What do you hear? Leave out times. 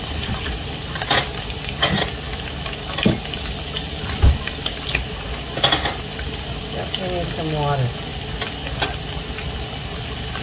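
Tofu cubes sizzling steadily in a nonstick frying pan while a wooden spoon stirs them, knocking against the pan several times.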